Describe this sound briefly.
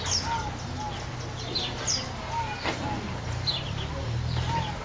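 Birds chirping over and over in short, high calls, with a steady low hum underneath and a few soft knocks scattered through.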